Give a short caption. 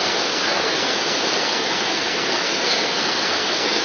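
Rushing white water pouring steadily through a river weir chute, a constant, even noise.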